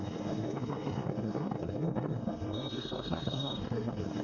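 Ride in an open-sided auto-rickshaw on a highway: steady engine and road rumble with wind buffeting the microphone. A short high-pitched tone sounds for about a second, about three seconds in.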